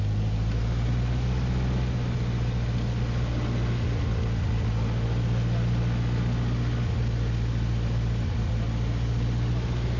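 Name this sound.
aircraft engine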